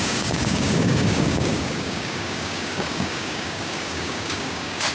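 Hurricane Ian's wind gusting and buffeting the microphone, with rain. After about two seconds it gives way to a quieter steady hiss with a few light clicks and one sharp click near the end.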